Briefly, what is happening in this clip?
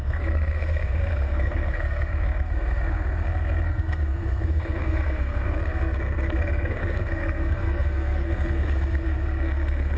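2009 Harley-Davidson Fat Bob's air-cooled Twin Cam 96 V-twin running while the bike is ridden, mixed with wind rushing over the microphone.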